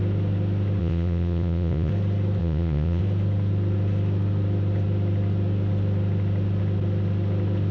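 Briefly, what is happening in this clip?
Microwave oven running with a steady electrical hum, a portable DVD player heating inside it.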